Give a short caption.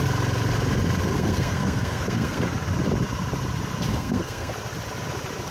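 Small motorcycle engine running steadily as the bike is ridden along a dirt trail.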